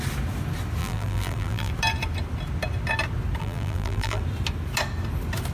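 Short, sharp metallic clicks and clinks, about five of them spread out, the loudest about four and a half seconds in, from hand work on the exposed camshafts and timing chain of a BMW M62 V8 while its cam timing is checked. A steady low hum runs underneath.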